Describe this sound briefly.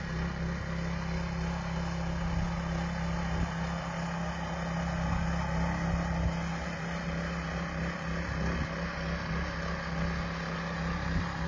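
Small engine of a walk-behind garden tiller running steadily under load as its tines churn through the soil.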